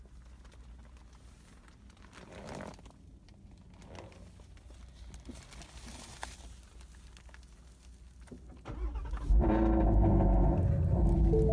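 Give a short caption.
Ford Shelby GT350R being entered and started.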